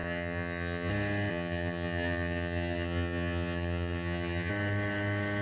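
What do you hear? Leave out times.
An engine running at a constant speed: a steady, unchanging droning hum with a pitched tone.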